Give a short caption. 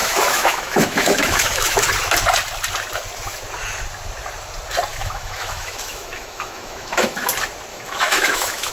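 Dogs splashing and scuffling in muddy water, with some whimpering.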